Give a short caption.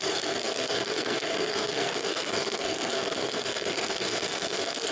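Stick (arc) welding with a 4 mm electrode: the arc gives a steady, even crackle as the rod burns off and melts into the steel plate at full output.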